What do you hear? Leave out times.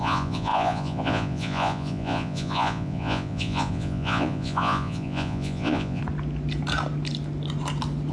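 Close-up crunching and chewing of thin, crispy pieces of white ice coated in powdery matcha: a dense run of sharp crisp crunches, with several louder bites. A faint steady low hum sits under it.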